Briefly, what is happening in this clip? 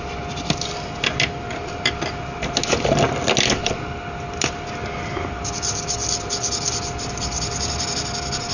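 Coloured pencil rubbing on paper, with a few sharp clicks as pencils are picked up and put down.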